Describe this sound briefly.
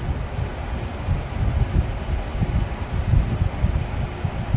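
Low, uneven background rumble with a faint hiss, with no distinct event standing out.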